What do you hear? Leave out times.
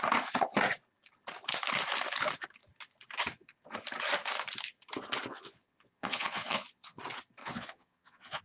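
Packaging of a 2013 Sterling football card box being torn open by hand: wrapping crinkling and tearing and cardboard rustling, in a string of short irregular bursts.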